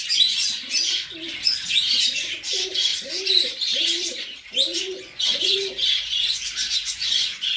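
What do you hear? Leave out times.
Fantail pigeons cooing in a few short runs of low coos.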